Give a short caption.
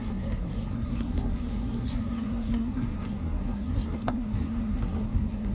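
Cabin sound of a GM full-size hybrid SUV rolling slowly with its V8 running at about 1000 rpm: a steady hum over a low rumble, with scattered light clicks and rattles.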